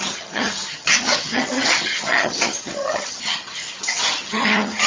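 Several Japanese Chins play-wrestling, giving a steady run of short, overlapping yips and whining sounds, several a second; these are play noises, not distress.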